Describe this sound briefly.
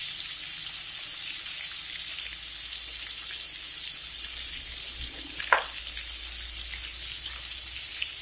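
Flour-battered shrimp deep-frying in hot oil in a wok: a steady sizzling hiss with light crackles as the batter cooks toward golden.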